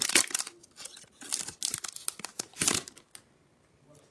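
Foil trading-card pack wrapper being torn open and crinkled by hand, in irregular bursts of crackling that stop about three and a half seconds in.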